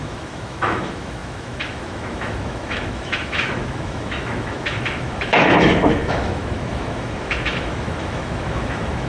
Court-St.-Étienne, Belgique - The Sambree farm
The Sambree farm, when this place was abandoned. This is during a tempest, doors bang everywhere and this is quite baleful !